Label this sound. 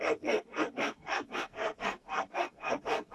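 seacock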